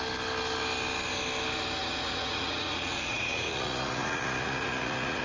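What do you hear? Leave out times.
Homemade 48-volt electric motor on a converted 35 hp Evinrude outboard, running in gear and spinning the propeller on a test stand.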